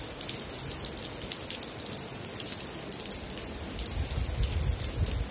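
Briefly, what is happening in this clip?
Rain falling, with many close drops ticking sharply on a surface.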